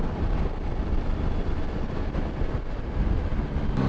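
Motorcycle on the move, heard from on board: a loud, steady rush of wind and road noise over the engine. Near the end a steady, even-pitched engine drone comes through.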